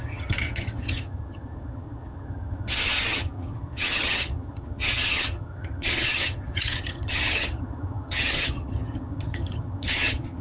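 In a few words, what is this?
spray can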